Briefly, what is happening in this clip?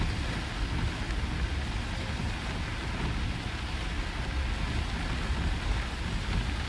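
Steady low rumble of a city bus under way, heard from inside the cabin, with an even hiss of rain and tyres on the wet road.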